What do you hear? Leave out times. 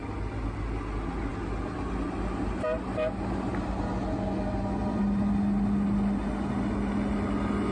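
Diesel tractor engines running steadily as a line of tractors drives slowly past, with short horn toots.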